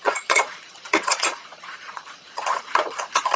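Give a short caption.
Thin sheet steel and pliers clinking and creaking in quick, irregular clicks as a laser-welded steel angle clamped in a bench vise is bent with pliers to stress-test its continuous weld.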